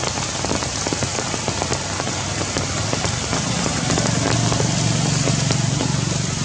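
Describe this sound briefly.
Heavy rain falling steadily on tree leaves, a dense patter of drops.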